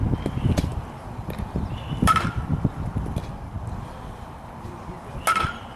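Baseball bat hitting pitched balls twice, about three seconds apart. Each hit is a sharp crack with a brief metallic ring.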